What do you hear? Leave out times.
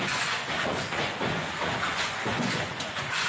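Hailstorm: large hailstones pelting down hard with heavy rain, a dense, continuous clatter of impacts on hard surfaces.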